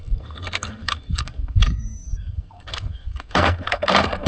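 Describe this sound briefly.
Clicks and rattles of a handheld fish scale and fishing gear being handled on a bass boat deck.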